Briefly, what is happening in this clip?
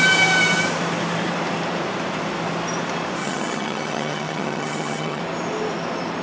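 NJ Transit multilevel passenger train rolling past at close range.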